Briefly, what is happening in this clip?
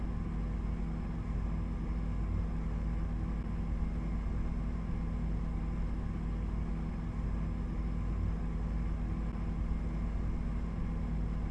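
Steady low hum with several fixed tones above it, its loudness flickering rapidly and unevenly.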